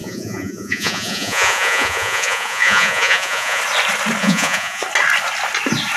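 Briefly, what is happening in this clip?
Cauliflower pakoras deep-frying in hot oil in an iron kadai.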